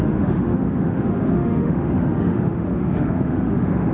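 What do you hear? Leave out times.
Steady, low-pitched cabin noise of an Airbus A340-300 airliner in cruise: the unbroken hum of airflow and engines inside the passenger cabin.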